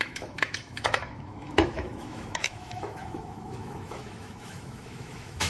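The pump of a liquid-soap dispenser being pressed again and again, clicking quickly at first and then more slowly, with a last click near the end.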